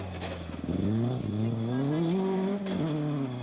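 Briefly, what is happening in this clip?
Ford Escort Mk2 rally car's engine revving hard.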